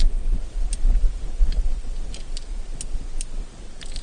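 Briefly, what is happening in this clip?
Small sharp metallic clicks from a revolver being handled at the cylinder, as in loading or unloading cartridges, about a dozen at uneven intervals. Under them runs a steady low rumble of wind on the microphone.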